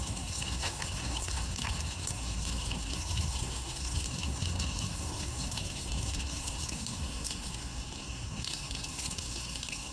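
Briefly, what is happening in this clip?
Water dripping and trickling down a wet stone wall.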